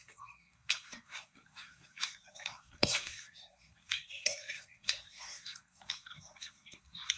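A person chewing a mouthful of rice and fried chicken up close, in many short irregular wet clicks. About two and a half seconds in, a metal spoon clinks sharply against the plate.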